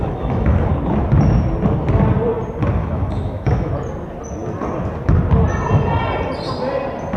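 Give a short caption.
Basketball being dribbled and bounced on a hardwood gym floor during play, with players and spectators calling out.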